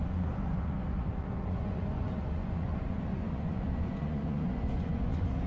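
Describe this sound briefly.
Scania K270UB bus's rear-mounted five-cylinder diesel engine and driveline heard from inside the passenger cabin, pulling under load with a steady rumble and a whine that rises as the bus gathers speed.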